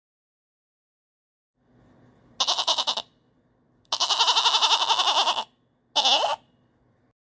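Goat bleating three times, each bleat wavering with rapid pulses: a short bleat, a long one lasting about a second and a half, then a short one.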